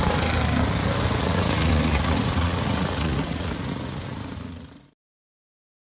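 JAP speedway motorcycle engine running, fading over a second or two and cutting off to silence about five seconds in.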